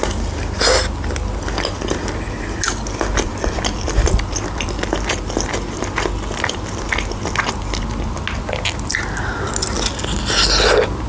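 Close-up eating sounds of someone biting into and chewing a sauced chicken wing: a run of small mouth clicks and chewing noises, with a louder bite about ten seconds in.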